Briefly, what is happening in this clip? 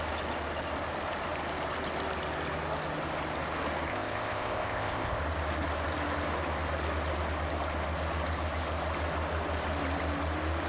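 Water running and trickling steadily over wet sand.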